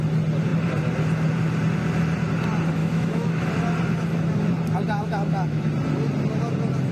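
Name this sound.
bus horn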